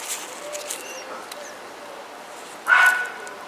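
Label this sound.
animal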